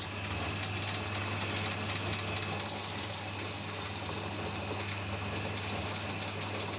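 Shoe finishing machine running: its electric motor spins brush and buffing wheels on a horizontal shaft with a steady low hum and whir while a shoe is worked against them.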